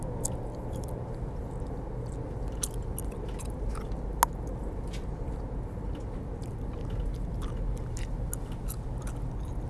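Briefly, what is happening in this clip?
Bubble gum being chewed right at a headset microphone, with scattered small wet clicks and two sharper snaps, over the steady low rumble of a moving train.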